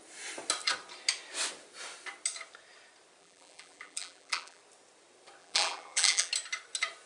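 A metal wrench clinking and clicking against the rocker-arm adjuster lock nuts of a 6.7 Cummins valve train as they are cracked loose. The clinks come in scattered bursts, with a quiet gap in the middle and a denser run near the end.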